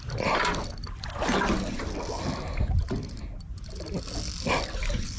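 Water slapping against the hull of a small boat drifting at sea, in a few short irregular splashes over a low rumble of wind on the microphone.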